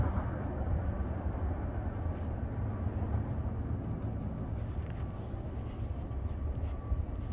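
Low, steady rumble of a freight train fading into the distance as it moves away, with wind buffeting the microphone.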